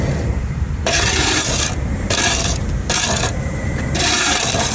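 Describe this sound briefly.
Steel shovel blade scraping over pavement, pushing loose hot-mix asphalt in to tidy the edge of a freshly laid asphalt speed bump, in a run of short, uneven scrapes over a steady low rumble.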